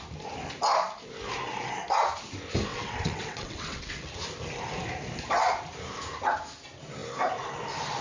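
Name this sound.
dog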